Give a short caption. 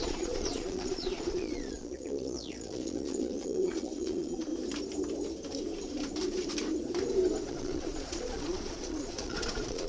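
A large flock of domestic pigeons cooing continuously, many birds overlapping into a steady low murmur, with brief sharp higher sounds now and then.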